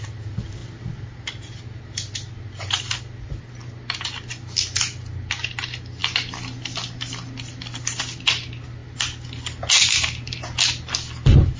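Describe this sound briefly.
Small plastic and metal magazine parts handled and fitted together by hand: a string of irregular light clicks, taps and rattles, a few louder knocks among them, over a low steady hum.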